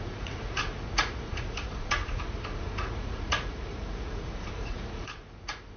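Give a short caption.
Small clicks, taps and scratches of hand tools on a watch. A stiff brush scrubs a metal bracelet link in cleaning fluid, over a steady low hum.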